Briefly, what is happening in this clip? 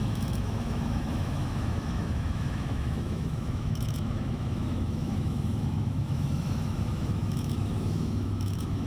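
A procession of touring motorcycles passing below one after another, their engines running in a steady, loud stream.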